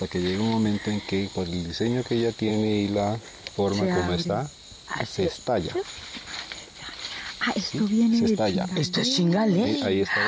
Unnamed Road, Vda. El Trebol, Puerto Guzmán, Putumayo, Colombia - Chingalé en La Sinita
LA SINITA, donde la SIlvicultura es boNITA, silvicultura regenerativa, paisaje sonoro y poética del ciclo de vida del Chingalé, desde su semilla.
April 2018